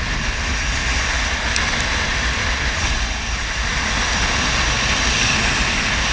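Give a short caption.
Wind roaring over the microphone of a motorbike riding at road speed, with its engine droning underneath.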